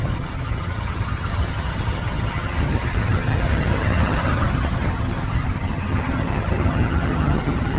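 Truck engine sound from an RC semi-truck hauling a lowboy trailer: a steady low diesel-style rumble with hiss above it, getting louder about two and a half seconds in.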